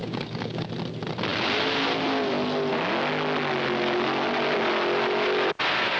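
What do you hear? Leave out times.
Drag racing cars' engines running hard down the strip, their pitch sliding up and down over several passes.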